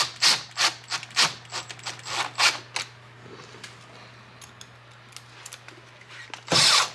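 Power drill driving screws: a quick run of short trigger bursts, then two longer bursts near the end.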